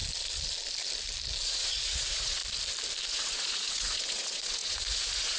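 Sausages and eggs sizzling in hot fat in a cast iron skillet, a steady frying hiss with small pops and crackles; eggs are cracked into the pan during it.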